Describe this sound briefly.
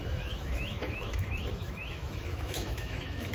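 A few knocks and clicks from handling a portable CD radio and plugging in its power cord.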